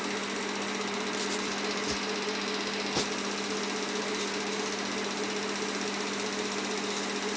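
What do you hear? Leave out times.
Film projector running.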